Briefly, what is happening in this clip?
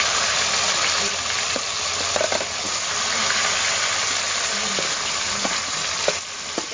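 Sliced onions sizzling steadily in hot oil in an iron kadai, stirred with a spatula that clicks and scrapes against the pan now and then.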